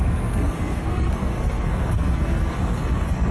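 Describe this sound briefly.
Steady low rumble of a moving car.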